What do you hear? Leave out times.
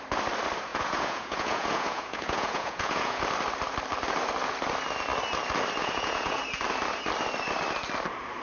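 Strings of firecrackers going off in a continuous rapid crackle, with high whistling tones now and then.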